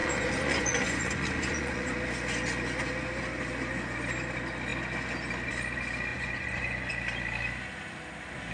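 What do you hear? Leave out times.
Heavy diesel earthmoving machinery running steadily, its engine note dropping briefly a few times.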